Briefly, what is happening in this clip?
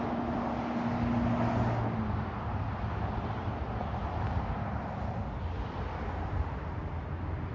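Steady rush of heavy expressway traffic, tyres on pavement and engines of cars and trucks passing below.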